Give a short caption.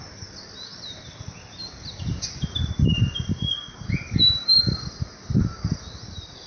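Fantail flycatcher singing.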